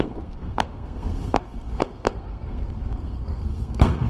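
Aerial firework shells going off: a series of about six sharp bangs at uneven spacing, the loudest near the end, over a steady low rumble of open-air background.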